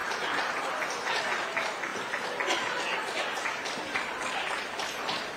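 Spectators applauding: many handclaps overlapping steadily over general crowd noise.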